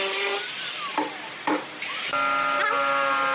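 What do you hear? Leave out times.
Power tools cutting wood.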